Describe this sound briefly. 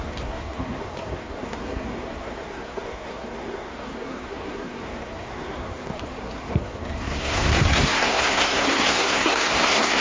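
Creek water running. A faint steady rush to begin with.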